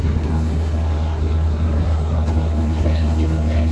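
Background chatter of a crowd over a steady low rumble.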